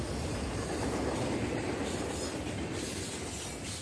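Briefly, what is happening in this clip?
Double-stack intermodal freight train of container-laden well cars rolling past: a steady rumble of steel wheels on the rails with clicks over the rail joints. Thin, high wheel squeal comes and goes as the wheels work through the curve.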